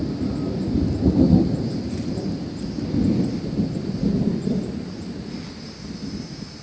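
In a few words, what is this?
thunder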